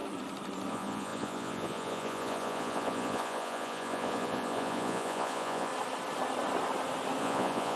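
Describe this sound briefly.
Steady rush of wind over the microphone and tyre noise from an e-bike riding at speed, with a faint whine from its 2000 W rear hub motor.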